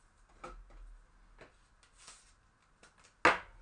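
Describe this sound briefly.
Light plastic handling clicks.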